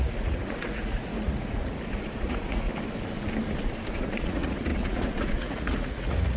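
Mountain bike rolling along a rocky dirt trail: steady tyre and wind noise with scattered sharp clicks and ticks from stones and the bike.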